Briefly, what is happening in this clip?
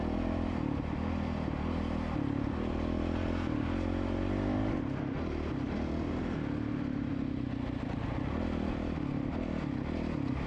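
Single-cylinder dual-sport motorcycle engine heard from on board while riding a gravel dirt road, its revs rising and falling as the rider works the throttle, with clatter from rocks under the tyres.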